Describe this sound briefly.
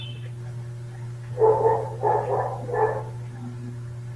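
Barking heard faintly through a video call.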